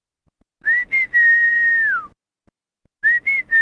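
A whistled call heard twice, about two seconds apart. Each call is two quick short notes and then a long steady note that slides down in pitch at the end.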